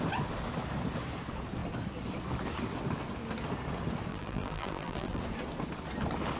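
Wind buffeting an action camera's microphone: a steady low rumble, with a few faint ticks.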